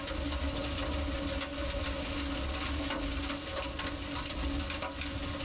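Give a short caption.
Strong tornado winds buffeting the microphone: a loud, continuous crackling rush with a deep rumble, over a steady low hum.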